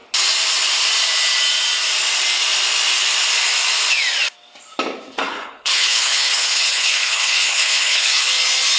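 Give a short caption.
DeWalt sliding miter saw crosscutting walnut boards.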